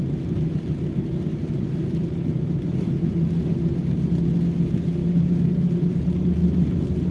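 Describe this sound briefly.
Toyota Rush heard from inside its cabin as it drives through heavy rain: a steady engine hum and road noise, with a hiss of rain and water.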